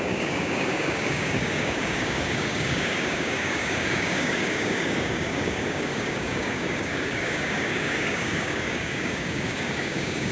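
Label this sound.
ocean waves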